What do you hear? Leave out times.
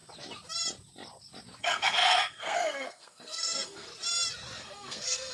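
Chickens clucking and calling in a yard, a series of separate high calls spread through the clip.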